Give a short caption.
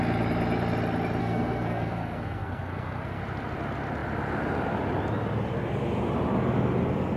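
A 1947 Cessna 140's small flat-four piston engine and propeller running at low taxi power as the taildragger rolls along the runway.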